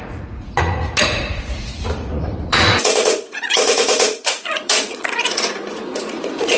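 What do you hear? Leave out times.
A steel hand tool scraping and tapping on a wheel hub and old bearing race clamped in a steel vise: bursts of rapid, rattling metallic clicks with a ringing edge.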